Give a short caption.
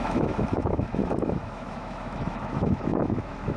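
The Case 504BDT 8.3-litre six-cylinder turbo diesel engine of a 1975 Case 1370 tractor running.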